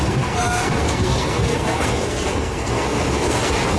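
Freight train of tank cars rolling past close by: a steady rumble of steel wheels on rail, with scattered clacks as the trucks cross the rail joints.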